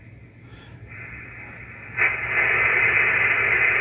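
Steady receiver hiss of band noise picked up by a portable magnetic loop antenna, playing from an HF transceiver's speaker. It comes up faintly about a second in, then jumps suddenly louder a little after two seconds and holds steady as the radio is set to CW.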